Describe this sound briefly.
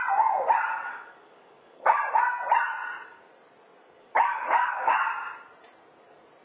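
Toy poodle barking after being left home alone.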